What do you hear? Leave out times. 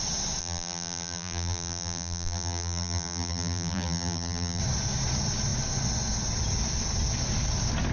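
Mercedes-Benz Citaro G articulated diesel bus heard from inside as it pulls away.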